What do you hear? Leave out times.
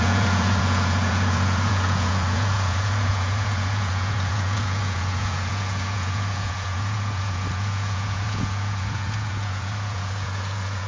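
International Harvester 1066 tractor's turbocharged six-cylinder diesel running under load while pulling a disk harrow through cornstalks.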